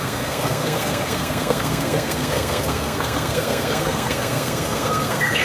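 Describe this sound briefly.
Steady outdoor background hiss with a few short bird chirps.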